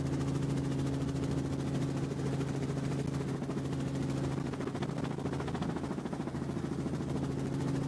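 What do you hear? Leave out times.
Robinson R44 Raven II helicopter in flight, heard from inside the cabin: the steady drone of its piston engine under the rapid, even beat of the rotor blades.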